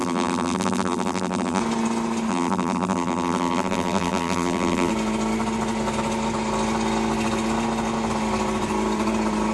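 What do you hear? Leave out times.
Johnson 88 hp V4 two-stroke outboard running steadily on its first run of the season, its pitch holding level.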